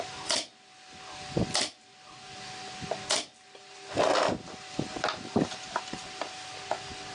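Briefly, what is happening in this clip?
Sharp knocks of MDF panels and a plastic speaker baffle being handled and set against each other while a wooden speaker box is assembled, in two clusters with a quiet stretch between, over a steady background hum.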